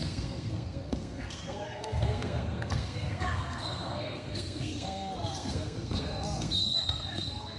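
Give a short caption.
A basketball dribbling and bouncing on a hardwood gym floor during a youth game, with players and spectators calling out in a large echoing gym.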